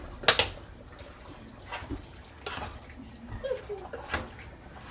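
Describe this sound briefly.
Metal serving spoon knocking and scraping against a cooking pot while scooping pasta in Alfredo sauce: a string of sharp clanks.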